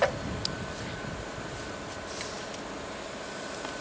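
A short knock as an angle grinder is set down on a ceramic tile, over a steady background hum.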